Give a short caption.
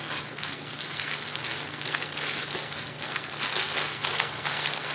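Thin plastic garment bag crinkling and rustling as it is handled and opened.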